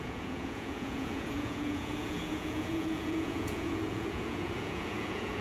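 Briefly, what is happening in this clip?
Electric commuter train pulling away from a station platform: a steady rumble of wheels on rails.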